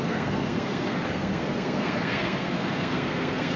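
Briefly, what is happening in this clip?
Steady outdoor city ambience: an even, low hum of traffic.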